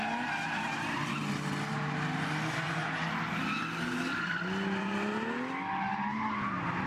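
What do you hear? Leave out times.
Toyota Supra drift cars sliding through corners, engines revving up and down in pitch over the constant screech of tyres spinning and skidding.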